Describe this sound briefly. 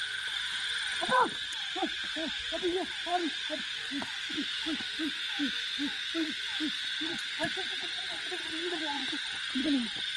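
A steady chorus of night insects.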